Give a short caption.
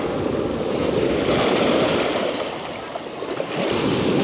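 Sea waves breaking and washing in over a shore of rounded stones and boulders.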